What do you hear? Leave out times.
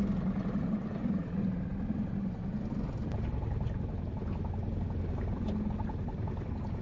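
Boat's outboard motor running steadily at trolling speed, with water noise around the hull.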